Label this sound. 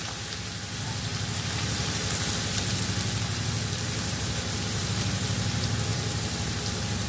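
frying food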